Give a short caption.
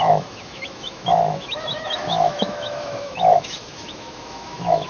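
Newly hatched chicks peeping continuously in short high cheeps under a protective broody hen.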